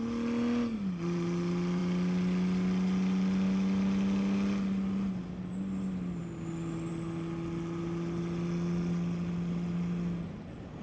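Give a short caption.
Mercedes OM606 inline-six diesel with a hood-exit exhaust, heard from inside the car.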